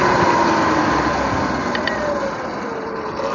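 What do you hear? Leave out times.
Electric dirt bike's motor whining under riding, with wind rushing over the microphone.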